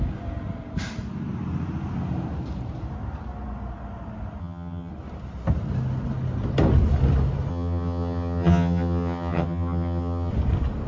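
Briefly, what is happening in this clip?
Mack LR garbage truck working a cart route: its diesel engine runs up under load as the automated arm works, with rising whines. Several sharp bangs and air-brake hisses come through the run.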